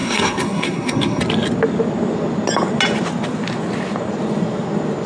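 A few sharp metallic clinks and knocks from a concrete slab and its bolted steel bracket plates and threaded rods being tipped over, the loudest ones close together about three seconds in.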